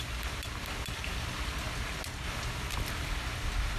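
A tobacco pipe being relit with a lighter and puffed: a handful of short, sharp clicks and pops at irregular intervals over a low steady rumble.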